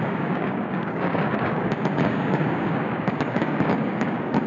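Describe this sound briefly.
Aerial firework shells bursting in a rapid, unbroken barrage, loud overlapping bangs and crackles running together with no pauses between them.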